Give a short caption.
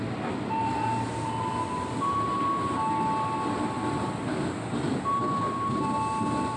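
KRL commuter electric train running slowly into the station platform.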